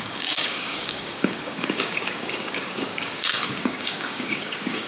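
A person chewing food: faint mouth sounds with small clicks at irregular intervals.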